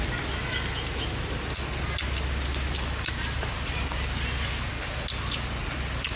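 Eating sounds: a handful of sharp, wet mouth clicks and lip smacks as someone chews grilled sausage, scattered irregularly over a steady low hum.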